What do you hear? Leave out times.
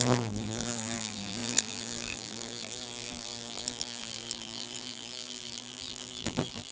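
Lechiguana wasps buzzing in flight close to the microphone, several at once, defending their nest against the intruding camera.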